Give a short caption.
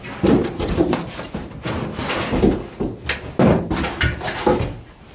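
A large cardboard box and its cardboard packing sheet being handled: irregular rustling, scraping and knocks.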